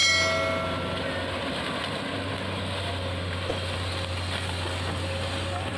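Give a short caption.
Diesel engine of a Komatsu PC200 amphibious excavator running steadily under load as it works its bucket through lake mud.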